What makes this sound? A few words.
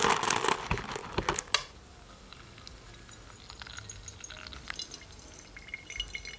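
coffee brewing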